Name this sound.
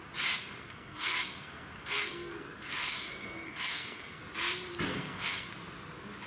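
footsteps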